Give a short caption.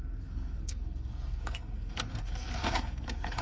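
Steady low hum of a car's engine idling, heard from inside the cabin, with scattered small clicks and rustles of people eating.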